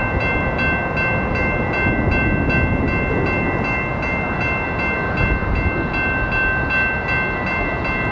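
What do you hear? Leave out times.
Railroad crossing warning bells ringing steadily at an activated light rail crossing.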